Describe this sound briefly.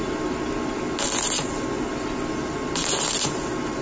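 Stick-welding electrode arcing on thin 1.2 mm galvanized steel box tubing in a stop-start rhythm.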